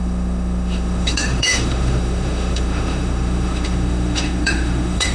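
Forks and cutlery clinking against plates during a meal: a handful of short, sharp clinks, the loudest about one and a half seconds in, over a steady low hum.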